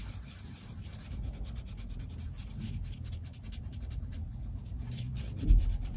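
Blue felt-tip marker scratching quickly back and forth on paper as a small shape is coloured in, faint. There is one soft low thump about five and a half seconds in.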